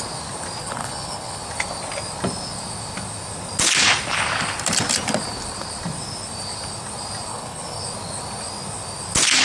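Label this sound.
rifle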